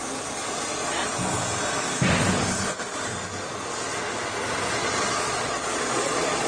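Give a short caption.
Oxy-acetylene torch flame hissing steadily as it heats a stuck bearing cone on an axle spindle to free it. A few brief knocks sound along the way.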